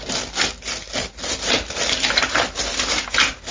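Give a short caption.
A mass of old slime squeezed and squished by hand inside a plastic bin liner: irregular sticky clicks and pops mixed with the crinkling of the plastic bag.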